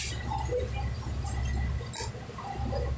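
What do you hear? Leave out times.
Wet hands dabbling in a plastic bowl of water while working epoxy putty: light splashes and drips with scattered small clicks, over a low hum.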